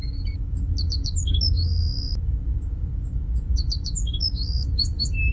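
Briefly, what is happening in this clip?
Birds calling and singing.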